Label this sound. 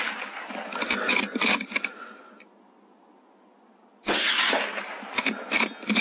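rifle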